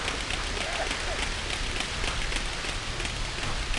Lazzaretto Trieste, Italy - windmill
wind in plastic windmill, tree crowns, camping ambience